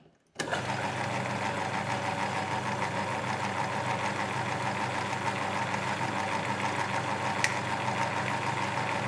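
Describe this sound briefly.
Myford ML7 lathe running at speed, its motor and belt-driven headstock spinning the three-jaw chuck with a steady hum.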